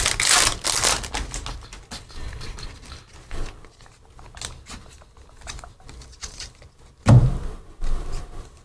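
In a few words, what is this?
foil wrapper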